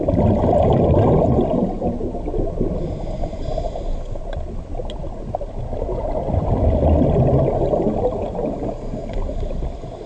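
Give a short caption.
Scuba diver breathing through a regulator underwater.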